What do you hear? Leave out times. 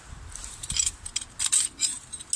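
All-metal collapsible buck saw being taken apart by hand: its metal frame tubes and saw blade clink and scrape against each other as the parts are pulled apart.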